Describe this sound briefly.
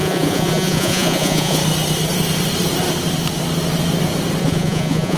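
Steady low hum of a running motor or engine over an even background hiss.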